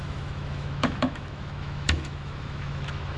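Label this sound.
diesel engine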